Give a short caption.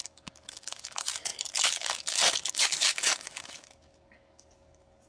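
The plastic wrapper of a pack of hockey cards is torn open and crinkled by hand.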